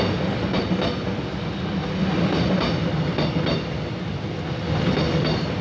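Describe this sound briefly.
Passenger coaches of a train rolling past at close range: a steady rumble with clickety-clack of the wheels over the rail joints and the crossing.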